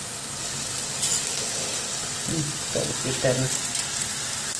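Chopped onions sizzling steadily in oil in a frying pan as they soften. About a second in there is a short patter as raw rice is poured in over them.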